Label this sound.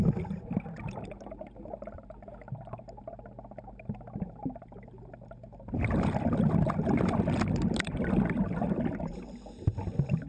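scuba bubbles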